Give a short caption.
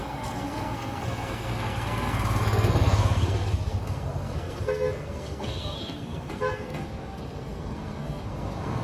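Road traffic passing on an open road.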